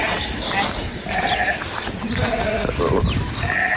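Sheep and goats bleating faintly, several short calls spread across a few seconds.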